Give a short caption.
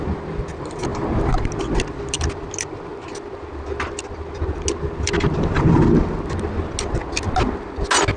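Small metal hand tools and loose engine parts clinking and tapping against the aluminium cylinder head and rocker gear of a Honda CG125 engine during assembly, in scattered sharp clicks with handling rustle between them.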